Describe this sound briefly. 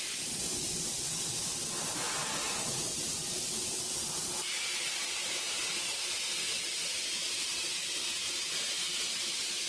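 Loud, steady hiss of a compressed-air spray gun coating cast-aluminium wok bodies, shifting in tone several times, with a faint steady machine hum beneath.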